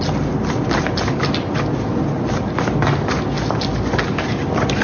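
Tarot cards being shuffled by hand: a run of quick, irregular flicks and taps of card against card.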